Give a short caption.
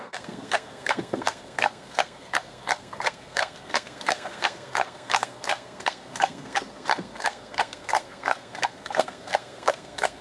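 Hooves of a Clydesdale cross Irish Draught mare trotting on a tarmac road.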